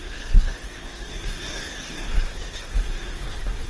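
Wind rumbling and buffeting on the microphone in uneven gusts, over the steady wash of small waves against the shore rocks.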